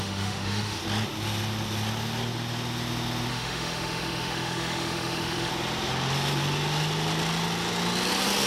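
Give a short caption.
Turbocharged diesel engine of a 4.1 Limited Pro Stock pulling tractor running low.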